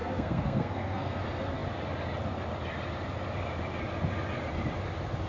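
Train passing, a steady rumble and rattle of cars rolling over the rails.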